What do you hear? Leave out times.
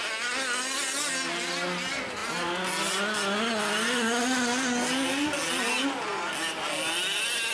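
Several 1/5-scale gas RC trucks racing, their small two-stroke engines revving up and down constantly. Their overlapping pitches rise and fall as they accelerate and back off through the turns.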